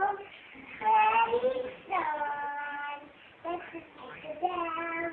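A young child singing without accompaniment, in several held notes broken by short pauses between phrases.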